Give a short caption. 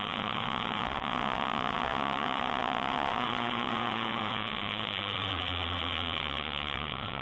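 Motorcycle engine running at road speed through bends, heard from on the bike with wind rushing over the microphone; the engine note drops and climbs back several times as the rider rolls off and accelerates out of the curves.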